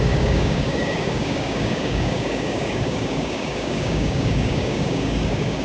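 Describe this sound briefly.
Wind buffeting the microphone on the open deck of a moving river boat, a gusty low rumble, over the rush of the boat's engine and wake water.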